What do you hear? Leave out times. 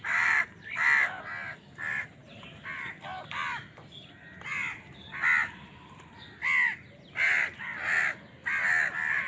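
A flock of house crows cawing over and over, many harsh calls overlapping, as they squabble over food.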